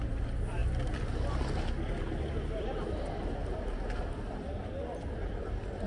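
Busy street ambience: many people talking in the crowd around, over a steady low rumble of traffic.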